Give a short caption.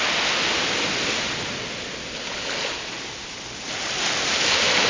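Small sea waves breaking and washing up a beach.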